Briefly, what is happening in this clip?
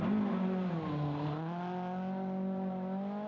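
Historic rally cars, Volvo 240s and a Porsche 911 among them, driving hard past one after another, each engine revving up through the gears with the pitch climbing and dropping back at every shift.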